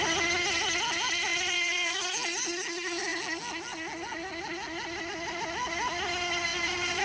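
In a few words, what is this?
model boat engine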